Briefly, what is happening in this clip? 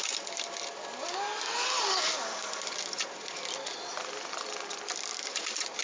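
Hand scrubbing of a small engine block with a stiff brush.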